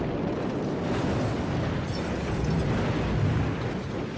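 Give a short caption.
Car bomb explosion.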